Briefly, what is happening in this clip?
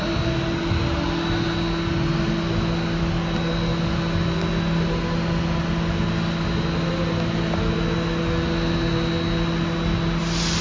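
Steady electrical hum with fan-like noise from a powered-up Haas VF-2SS CNC vertical machining center standing idle.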